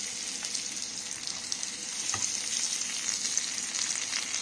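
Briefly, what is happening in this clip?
Pieces of chicken frying in hot oil in a skillet: a steady high sizzling hiss with scattered small pops and crackles.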